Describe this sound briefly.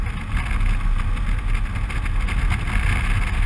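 Suzuki V-Strom 650's V-twin engine running at road speed, mixed with wind rush on the microphone.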